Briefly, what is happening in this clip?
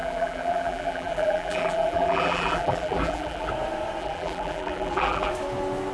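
Electric commuter train heard from inside the car while running: a motor whine rising slowly in pitch as the train gathers speed, over the rumble of the wheels.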